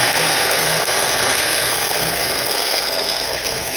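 Liquid egg whites sizzling as they are poured into a hot frying pan of wilted spinach: a steady hiss that slowly dies down.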